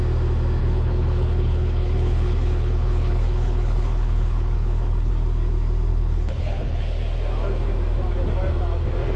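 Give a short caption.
Diesel engine of a Stryker-based Sgt Stout air defense vehicle idling, a loud steady low drone.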